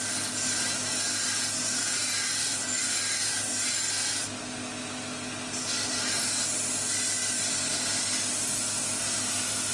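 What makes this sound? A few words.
hammer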